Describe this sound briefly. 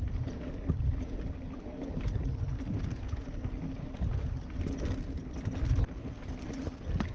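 Mountain bike ridden over a rough dirt trail, heard from a camera on the bike: a continuous wind and rolling rumble with scattered rattles and knocks from the bumps, over a steady low hum.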